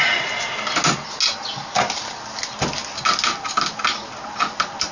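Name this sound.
electric screwdriver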